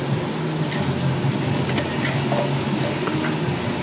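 A few faint, scattered clicks of metal forks and a coin touching as they are fitted together over the rim of a glass, over a low steady hum.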